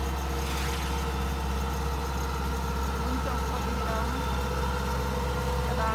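Kubota DC-105X rice combine harvester's diesel engine running steadily, a constant hum over a strong low drone, as the tracked machine crawls through deep paddy mud.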